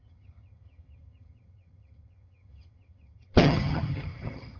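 Big aerial 'sky shot' firework launching from its tube about three seconds in: a sudden loud blast followed by a rushing hiss of sparks that fades away over about a second.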